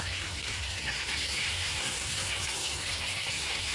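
Carne oreada (salted, air-dried beef) frying in hot oil in a frying pan: a steady sizzle with small crackles running through it.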